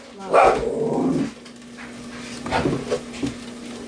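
A dog barking: one loud bark about half a second in, then quieter vocal sounds and a weaker bark near the end.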